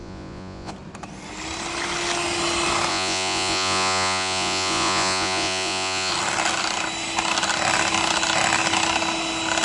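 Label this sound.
hand mixer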